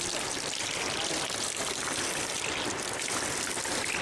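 Spring water running from a pipe spout in a stone wall, a steady trickle splashing onto a cupped hand.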